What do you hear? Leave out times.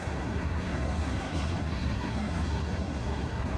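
Freight train cars rolling past: a steady rumble of steel wheels on the rails from a long string of covered hoppers and mixed manifest cars.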